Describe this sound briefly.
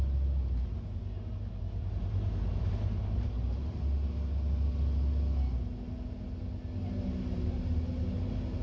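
Scania N230UD OmniCity double-decker bus's five-cylinder diesel engine running as the bus drives along, heard from inside on the upper deck.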